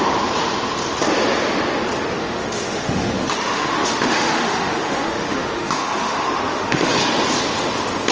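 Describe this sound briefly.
Tennis ball struck by rackets during a rally on an indoor court.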